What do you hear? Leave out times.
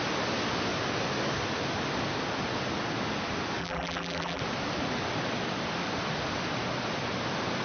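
Steady rushing roar of the waterfall inside Smoo Cave, where the burn plunges into the cave's inner chamber.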